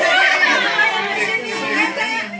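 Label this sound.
crowd chatter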